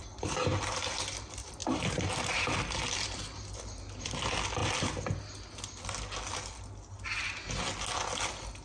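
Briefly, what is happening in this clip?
Dressed salad being tossed with tongs in a wooden bowl: irregular wet rustling and squelching of lettuce, chicken and vegetables, with sharp clicks and knocks.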